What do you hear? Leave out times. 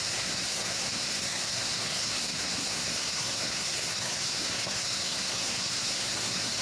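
A Clerget rotary aircraft engine runs with its propeller turning.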